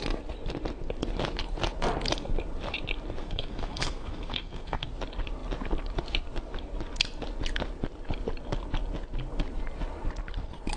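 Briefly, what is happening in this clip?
Close-miked eating sounds: repeated bites and chewing of soft food, one bite after another.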